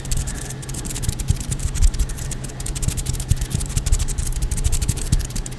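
Fast ASMR hand sounds: fingers fluttering and rubbing close to the microphone, a rapid, dense run of small clicks and scratches.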